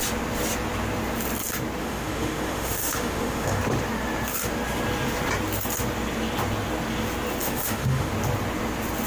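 Scattered soft clicks, knocks and rustles as hands of green bananas are picked up and handled on a table, the loudest knock just after the start.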